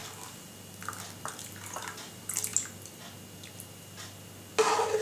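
Steel spoon stirring hot milk in a metal pot as lemon juice curdles it into chhena, with small liquid swishes and clicks of the spoon against the pot. A louder sound comes in near the end.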